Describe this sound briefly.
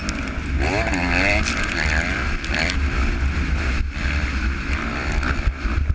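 Motocross bike engine revving hard up and down as the rider races around a dirt track.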